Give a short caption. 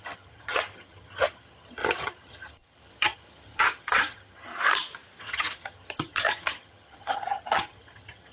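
Machete blade chopping into an upright bamboo pole: sharp, irregular knocks, often two or three in quick succession.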